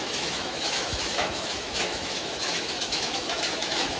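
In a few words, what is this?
rain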